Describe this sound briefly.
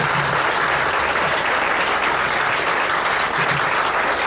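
Audience applauding steadily, a sustained round of clapping.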